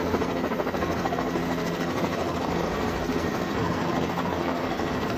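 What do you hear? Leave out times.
Helicopter in flight heard from inside the cabin: a steady drone of engine and rotor with a fast, even beat from the rotor blades and a few steady whining tones above it.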